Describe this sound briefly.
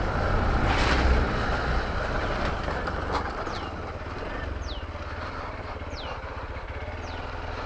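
Hero Xpulse motorcycle being ridden off-road.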